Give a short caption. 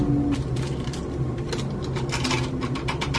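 Crinkling and rustling of instant ramen seasoning packets being torn open and shaken over a block of dry noodles in a saucepan, with clicks as the noodles and flakes land. A woman hums a few short notes in between.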